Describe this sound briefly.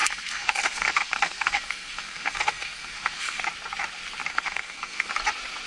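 Mountain bike tyres crunching over packed snow, a dense steady crackle of small clicks and rattles.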